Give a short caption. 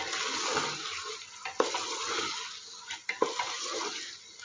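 Raw mutton pieces going into hot oil and ginger-garlic paste in an aluminium pressure cooker: a steady sizzle with a few knocks.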